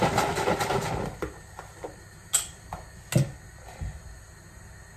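A container of oat barista milk shaken for about a second, the liquid sloshing inside. Then come a few separate light clicks and knocks as the container is handled.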